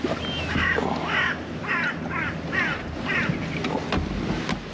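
A crow cawing about six times in a quick series of short, harsh calls. Two sharp clicks follow near the end.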